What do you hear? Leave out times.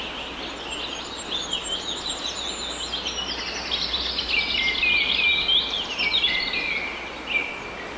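Birds chirping and singing in many quick, overlapping calls over a steady background hiss.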